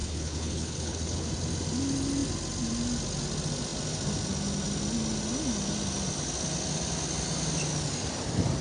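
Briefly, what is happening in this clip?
Steady engine and road noise of a car driving, heard from inside the cabin.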